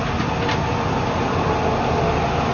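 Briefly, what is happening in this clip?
Steady hum of an electric fan.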